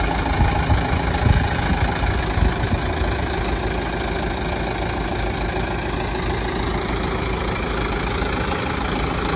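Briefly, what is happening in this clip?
Mitsubishi Canter's 4D34 four-cylinder diesel engine idling steadily.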